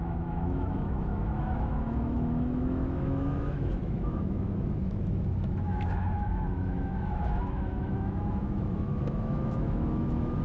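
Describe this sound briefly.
Car engine heard from inside the cabin while being driven hard on a race circuit, its pitch repeatedly rising as it accelerates and dropping off for braking and gear changes, over a steady rumble of road noise.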